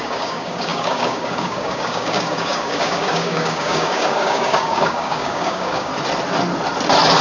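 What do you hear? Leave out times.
Electric toy train's motor and wheels running on the track, a steady mechanical whir.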